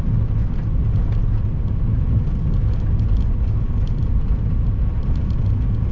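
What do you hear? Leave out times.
Airbus A320 landing rollout just after touchdown, heard in the cockpit: a loud, steady rumble of engines and wheels on the runway.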